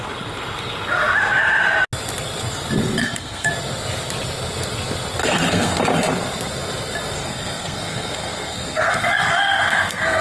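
A rooster crowing twice, about half a second in and again near the end, with a short clatter in between.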